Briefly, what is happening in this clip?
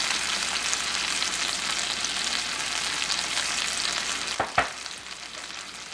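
Sliced onions in tamarind water sizzling steadily in a non-stick wok.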